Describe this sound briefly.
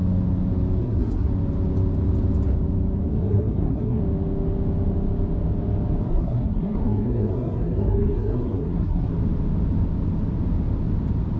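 Ford Ranger Raptor pickup driving in Baja mode, its engine note climbing and falling slowly as it accelerates and eases off, over a steady heavy rumble.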